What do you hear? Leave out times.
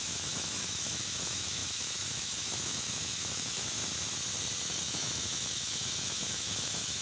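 A hammer tapping a screwdriver point against a glazed ceramic wall tile in quick series of taps, with a short pause, chipping a small dent so the drill bit will not slip on the tile.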